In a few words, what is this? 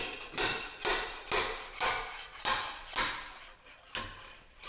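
steering rack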